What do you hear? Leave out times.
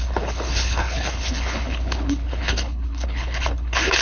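A cardboard shipping box being cut open and rummaged through.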